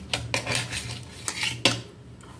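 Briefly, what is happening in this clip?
A fork and knife clink and scrape on a metal plate as breaded chicken is cut and eaten, with chewing between the strokes.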